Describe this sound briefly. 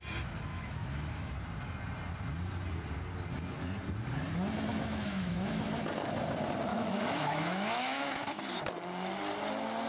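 Car engines accelerating hard down a drag strip, their pitch rising and falling through several runs that are cut together.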